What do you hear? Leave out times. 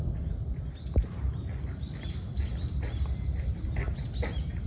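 Several birds chirping and warbling over a steady low rumble of outdoor background noise.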